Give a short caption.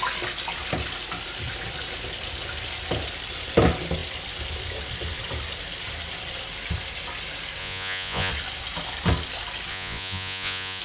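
Kitchen tap running into a stainless steel sink while a plastic tray is scrubbed under it, with scattered knocks of the tray against the sink.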